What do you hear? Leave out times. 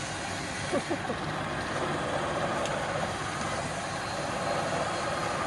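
Wood lathe running while a hand chisel cuts into a spinning wooden spindle: a steady motor hum under the hiss and rasp of the cut.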